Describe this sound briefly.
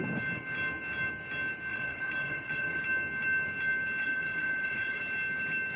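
Freight train cars rolling past at close range.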